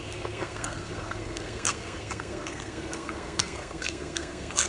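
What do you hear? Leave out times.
Close-up chewing of crispy battered, deep-fried arugula (jarjeer) leaves, with faint crunches and mouth clicks scattered through; the batter is crumbly rather than hard-crisp.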